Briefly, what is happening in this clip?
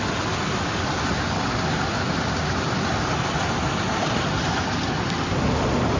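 Steady rush of a rocky mountain stream, an even hiss of water tumbling over stones.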